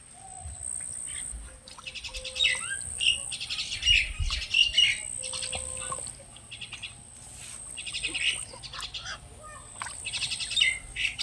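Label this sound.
birds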